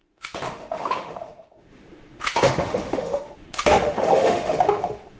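Hard plastic toy guns clattering and rubbing against each other as they are handled during cleaning, in three bursts about a second long that each start suddenly.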